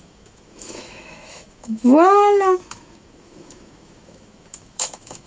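A single short voiced call about halfway through, under a second long, rising in pitch and then holding. It is followed near the end by a few small clicks of small objects being handled.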